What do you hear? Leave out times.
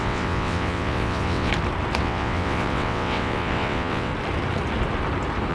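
Rain beating on a roof: a steady hiss of rainfall with scattered sharper ticks of individual drops.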